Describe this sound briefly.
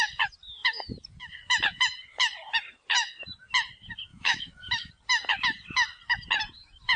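Eurasian coots calling.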